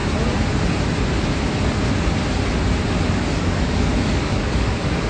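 Steady rushing noise from an indoor shooting range's ventilation, with no shots fired.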